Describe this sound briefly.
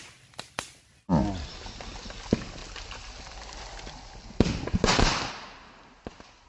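Lumps of sodium metal exploding on pond water as the hydrogen they give off ignites.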